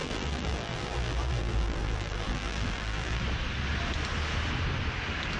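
Motorcycle engine running at steady revs while riding, with wind rushing over the helmet-mounted microphone.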